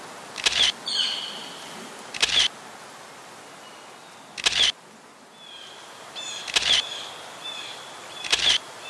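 Camera shutter clicks, five of them about two seconds apart, each a quick double click. Birds chirp faintly in between, more often in the second half.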